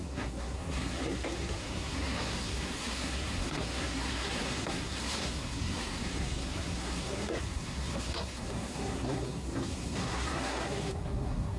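Busy restaurant kitchen noise: a steady hiss and low rumble with scattered, irregular knocks and clatters of bowls and utensils.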